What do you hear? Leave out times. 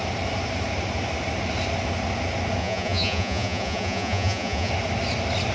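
Diesel-electric locomotive engine running with a steady low drone, growing slightly louder, while the train stands or creeps slowly toward the listener.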